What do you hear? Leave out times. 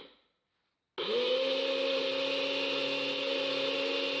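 Small Cosmos electric blender chopping garlic, shallots and turmeric into a paste.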